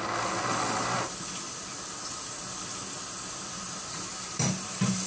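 Kitchen tap turned on, water running steadily into the sink, with a few clunks near the end.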